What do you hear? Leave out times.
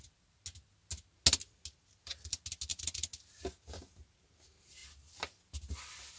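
Typing on an ultra-thin wireless Bluetooth keyboard: irregular, light plastic key clicks in quick runs and pauses, with short stretches of scuffing noise from hands moving over the keys and pad.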